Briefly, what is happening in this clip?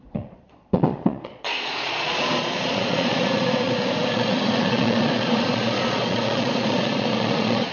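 A few sharp metal clacks.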